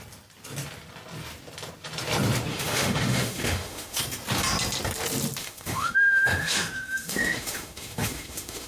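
Aluminium scaffold tower being handled and moved: irregular metal knocks and rattles, the loudest about four and a half seconds in. Around six and a half seconds in, a high whistling tone rises and then holds for about a second.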